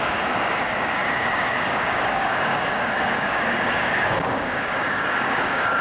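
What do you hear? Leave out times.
Tsukuba Express electric commuter train running at speed, heard from inside the passenger car: a loud, steady running noise.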